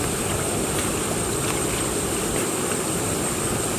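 Light splashing of feet wading through shallow muddy creek water, over steady outdoor wind noise and a continuous high-pitched insect drone.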